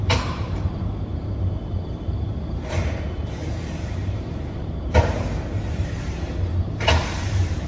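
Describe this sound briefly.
A lorry engine idling with a steady low rumble.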